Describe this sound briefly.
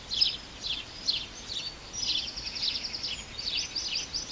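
Small songbirds chirping, with several short rapid trills.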